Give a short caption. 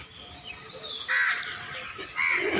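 Birds calling: faint chirping.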